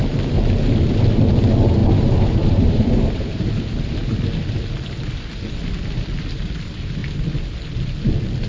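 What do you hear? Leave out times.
Thunder rumbling over steady rain.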